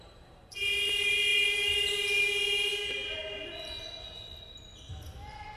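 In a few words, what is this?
horn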